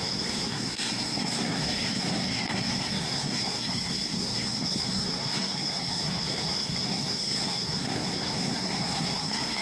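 Water running steadily into a twin-tub washing machine's foam-filled tub, a low even rush, under a cricket's constant high trill. A single sharp click about a second in.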